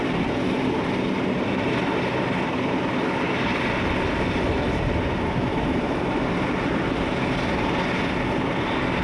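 Dash 8 Q400's Pratt & Whitney PW150A turboprop engine running steadily during start-up, with wind noise on the microphone.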